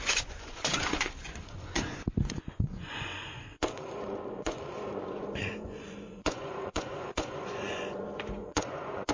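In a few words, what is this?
rifle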